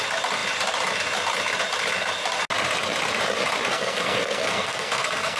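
Electric hand mixer running at speed, its beaters whipping cream with icing sugar into crème chantilly and clattering against the bowl, with a faint motor whine. The sound cuts out for an instant about two and a half seconds in.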